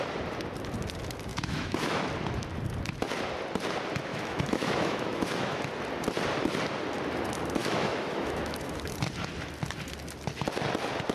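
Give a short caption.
Professional aerial fireworks: a dense, continuous crackle of many sharp pops and bangs from bursting shells.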